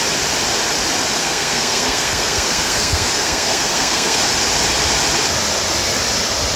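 Fast-flowing river rushing over rocks: a steady, even rush of water, with a brief low thump about two and a half seconds in.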